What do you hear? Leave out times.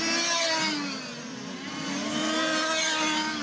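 Several radio-controlled touring cars with small two-stroke engines racing together, their engines rising and falling in pitch as they accelerate, lift off and rev again.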